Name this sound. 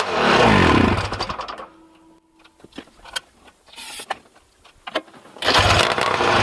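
snowmobile engine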